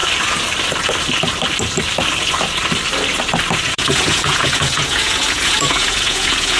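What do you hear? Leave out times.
A metal spoon stirring chili sauce and lime juice in a small glass bowl. Scattered light clicks of spoon on glass and bowls sit over a steady hiss.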